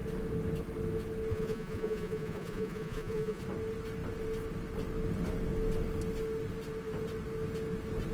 Green Ln, Malton, UK - field irrigation system ...
field irrigation system ... an eco star 4000S system unit ... this controls the water supply and gradually pulls the sprayer back to the unit ... dpa 4060s in parabolic to MixPre3 ...